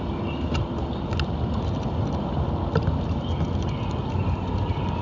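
Steady low outdoor rumble with a few sharp clicks at a window bird feeder where a male northern cardinal is perched; the loudest click comes a little over two and a half seconds in.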